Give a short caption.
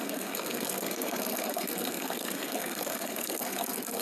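Water trickling and splashing down a small aquarium paludarium waterfall, steady and unbroken.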